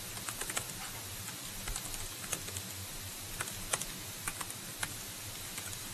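Typing on a computer keyboard, the keystrokes coming irregularly a few at a time, over a steady low hum.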